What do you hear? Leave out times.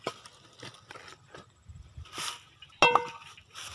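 Food-preparation clatter: a cleaver knocking on a wooden chopping block and chopped vegetables being scraped into a wooden mortar.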